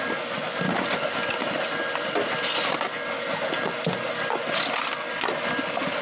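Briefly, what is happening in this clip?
Cardboard coffee-maker box being handled and opened: flaps and cardboard inserts rustling, with many short knocks and scrapes.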